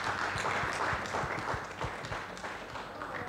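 Small audience applauding with many overlapping hand claps, dying away toward the end.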